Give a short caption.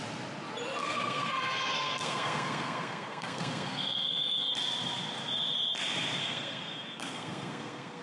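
A volleyball being played in a rally.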